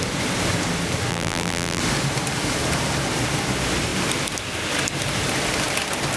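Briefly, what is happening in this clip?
Strong wind and rain: gusts rumble heavily on the microphone, over the hiss of falling rain with scattered sharp ticks of raindrops.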